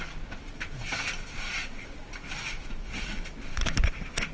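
Shuffling and scraping of a person crawling on hands and knees along the earthen floor and walls of a narrow tunnel, in uneven bursts about twice a second. A few sharp knocks about three and a half seconds in, the loudest sounds.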